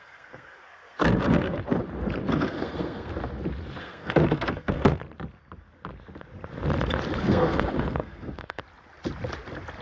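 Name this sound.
kayak paddle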